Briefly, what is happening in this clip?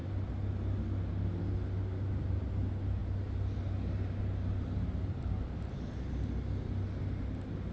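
Steady low hum over a constant rumbling background.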